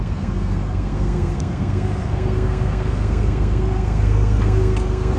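Steady low rumble of background shop noise, swelling slightly about four to five seconds in, with a few faint clicks.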